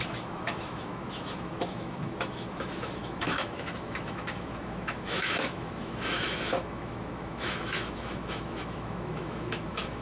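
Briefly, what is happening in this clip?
Bamboo parts of a laptop desk clicking and knocking as hands handle and fit the tilting top's wooden support arm: scattered sharp taps throughout.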